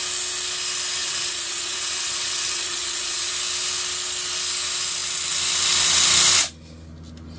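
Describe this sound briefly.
Hitachi cordless drill spinning a polishing pad against a plastic pickguard: a steady high motor whine with a buffing hiss, buffing the pickguard to a shine.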